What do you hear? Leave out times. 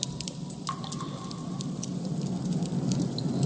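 Designed ambient soundscape: a low rushing drone that swells and fades in slow waves, with scattered small clicks and brief high tones over it.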